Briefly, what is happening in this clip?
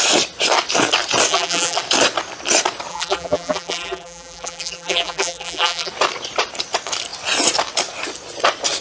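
A person chewing a mouthful of spicy enoki mushrooms close to a clip-on microphone: a fast, irregular run of wet mouth clicks and smacks.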